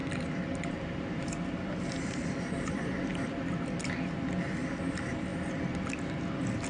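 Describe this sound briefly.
Close-up eating sounds of a person biting and chewing baked chicken off the bone, with scattered small mouth clicks, over a steady low hum.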